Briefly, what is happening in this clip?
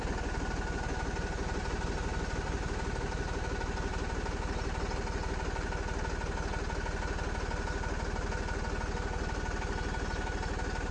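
Massey Ferguson 9500 tractor's turbocharged three-cylinder Simpsons diesel engine idling steadily, just after being started.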